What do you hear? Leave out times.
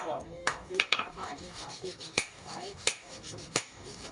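Hand hammer striking a red-hot steel knife blade, cut from a tractor disc, on a steel anvil block.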